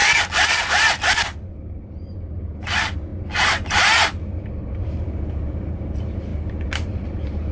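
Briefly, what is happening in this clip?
Mikaso 12-volt cordless drill driver drilling through a block of wood with a twist bit, its motor whining steadily. It runs in separate trigger pulls: two short bursts.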